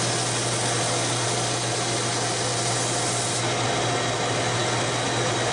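Homemade thickness (drum) sander and shop vac running together: a loud, steady motor hum under a dense hiss. The highest part of the hiss drops away about three and a half seconds in while the hum carries on.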